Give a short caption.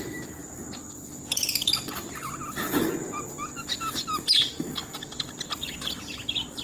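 Pet lovebirds chirping.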